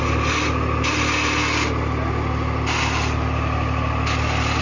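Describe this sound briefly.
Swaraj 855 tractor's diesel engine running at a steady, held speed while the tractor balances on its rear wheels in a wheelie stunt, with several short bursts of hissing noise over it.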